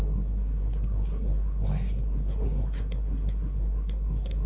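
Loud, steady low electrical mains hum, with a few faint computer-keyboard key clicks as text is typed.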